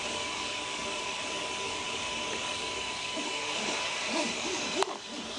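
Creality CR-10S 3D printer running mid-print: a steady fan hum, with stepper motors whining in tones that glide up and down from about halfway as the print head moves. A single sharp click about four and a half seconds in.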